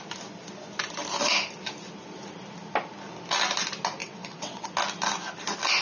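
Small kitchen knife cutting and scraping through the fibrous ends of a palmyra sprout on a cutting board: irregular sharp clicks of the blade against the board mixed with short scraping crunches, a few each second.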